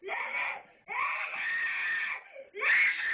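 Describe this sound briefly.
A three-year-old girl screaming in a temper tantrum: four screams with short breaths between.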